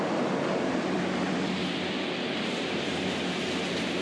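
Loud, steady rushing noise with a faint low hum underneath, turning brighter and hissier a little over one and a half seconds in.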